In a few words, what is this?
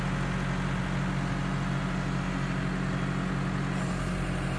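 diesel engine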